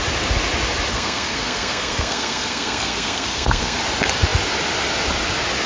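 Steady rushing hiss with a few footsteps on loose stones, short knocks and scrapes just past halfway.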